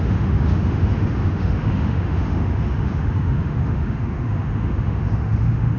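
Steady low rumble of road traffic, swelling briefly near the end as a vehicle passes, with a few faint high ticks over it.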